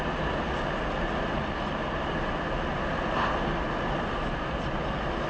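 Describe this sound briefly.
Steady road noise inside a car cabin at about 90–100 km/h: tyre roar and engine drone, heard through the dashcam's microphone, with no change in pitch or level.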